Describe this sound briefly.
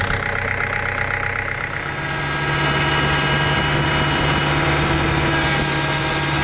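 Diesel engine of a Caterpillar 305.5E2 mini excavator running with its idle freshly reset to normal.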